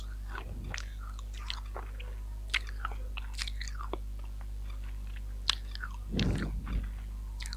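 Close-miked chewing at the mouth, soft wet clicks and crackles, with a louder, deeper mouth sound about six seconds in. A steady low hum runs underneath.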